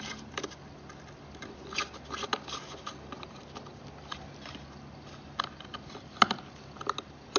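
Small screwdriver working the screw terminals of a C-Bus switch unit's terminal block as thin wires are fastened: scattered light clicks and short scrapes of metal on plastic and metal, a few sharper clicks in the second half.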